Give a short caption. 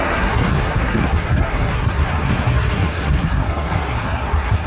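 Wind buffeting the action camera's microphone while riding a road bike: a heavy low rumble throughout.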